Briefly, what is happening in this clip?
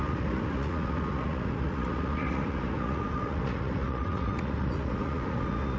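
Backup alarms on construction vehicles beeping in a steady, repeating pattern over a continuous rumble of engines and traffic.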